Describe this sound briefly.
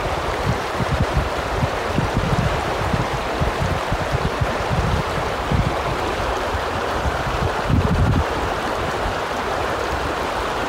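Shallow river water running and babbling over rounded stones in a riffle, a steady rushing.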